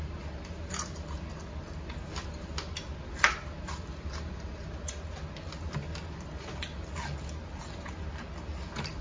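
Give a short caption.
Crispy fried fish being pulled apart by hand and chewed: small irregular crackles and crunches of the fried crust.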